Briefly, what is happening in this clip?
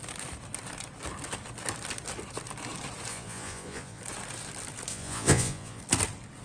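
Cardboard box, paper instruction sheets and plastic parts bags being handled.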